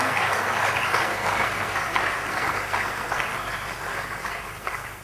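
A congregation clapping in praise, a dense patter of many hands that gradually dies down near the end.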